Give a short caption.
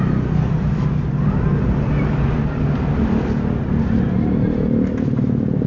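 A motor vehicle engine idling close by: a low, steady hum that holds throughout.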